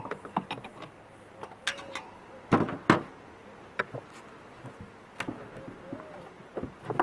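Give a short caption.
Metal hive tool prying and knocking against the wooden frames of an open beehive: scattered clicks and knocks.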